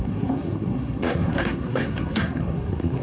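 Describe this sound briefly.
Kitten purring steadily.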